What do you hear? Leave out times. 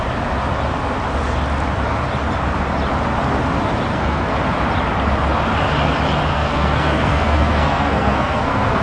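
Steady road traffic noise, with the low hum of passing vehicle engines coming and going.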